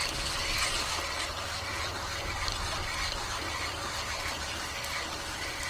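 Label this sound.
fish splashing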